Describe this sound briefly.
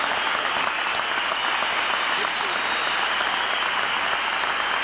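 A large audience applauding steadily.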